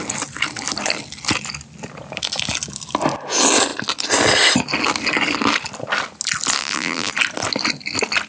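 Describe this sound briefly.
Close-miked eating: chewing and crunching mouthfuls of cold spicy raw-fish soup and braised pig's trotter, a dense run of irregular crunches and wet mouth clicks.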